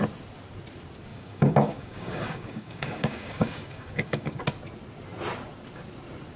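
An aluminum bar and a steel machinist's square being handled and set down on a wooden workbench. There is a soft rub, a solid knock about one and a half seconds in, then a quick string of light metallic clicks and taps.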